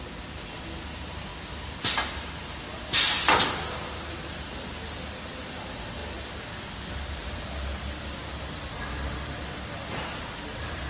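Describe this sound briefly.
Industrial thermoforming machine cycling: a steady hiss and hum, broken by short sharp bursts, several of them in pairs, as the platens and clamp frames move.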